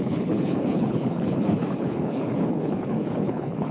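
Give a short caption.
Twin-engine turboprop airliner passing low overhead.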